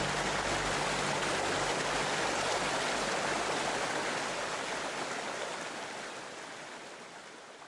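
Rushing river water, a steady even wash, fading out smoothly to nothing, with a faint low steady hum underneath that fades first.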